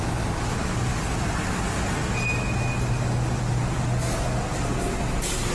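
Steady street ambience over a car park, picked up by a phone's microphone: a low hum of distant traffic, with a brief faint high beep about two and a half seconds in.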